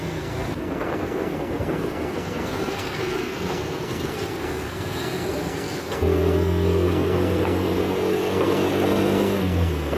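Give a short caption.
Motor rickshaw's small engine running steadily in city traffic, with road noise.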